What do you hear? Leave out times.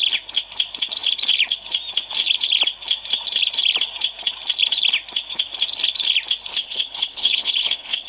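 Ciblek alang-alang, a prinia, singing nonstop.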